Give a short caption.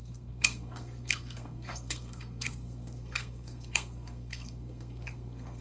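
A person chewing a mouthful of beef sirloin topped with kiwi close to the microphone.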